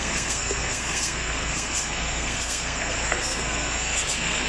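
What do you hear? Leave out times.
Steady hum and hiss of running corrugated-carton machinery.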